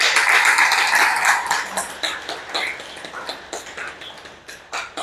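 Small audience clapping, thinning out and dying away over about five seconds.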